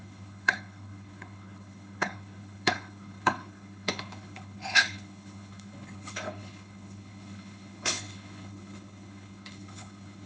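Metal knife and cake server clinking against a glass baking dish while a tiramisu is cut and a slice is lifted out: about eight sharp, irregular clinks with a short ring, over a steady low hum.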